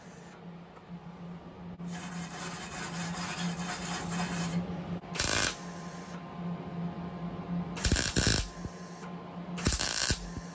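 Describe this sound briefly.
MIG welder stitch-welding a sheet-steel patch into a 1969 Plymouth Road Runner's tail panel in short tacks.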